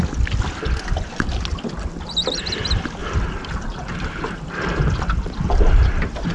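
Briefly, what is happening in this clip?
Small waves lapping against the hull of an aluminium dinghy, with wind on the microphone and scattered knocks and clicks from handling fishing gear in the boat.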